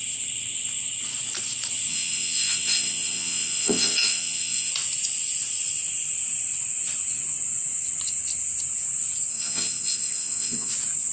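A few light clicks of a small screwdriver working the screws out of a phonograph motor's fiber gear, two close together about three and a half seconds in and two more near the end, over a steady high-pitched whine.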